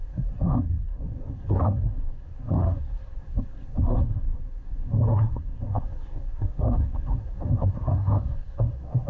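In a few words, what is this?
paddleboard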